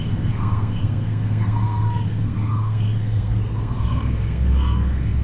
Shuangxi Park, Taipei - In the Park
The park early in the morning, Sony PCM D50 + Soundman OKM II
信義區, 台北市 (Taipei City), 中華民國